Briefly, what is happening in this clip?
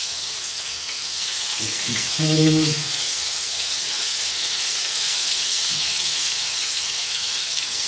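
Flour-coated chicken breast pieces shallow-frying in oil in a frying pan: a steady high sizzle.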